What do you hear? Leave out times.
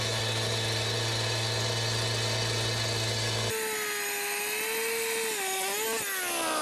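Gas-powered cut-off saw running at high speed and cutting through concrete retaining wall blocks. Its engine pitch dips and climbs again several times.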